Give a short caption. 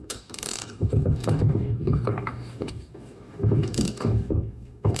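Ratchet wrench clicking in short groups of strokes as it turns the forcing screw of a steering-wheel puller, pressing down on a seized motorcycle piston.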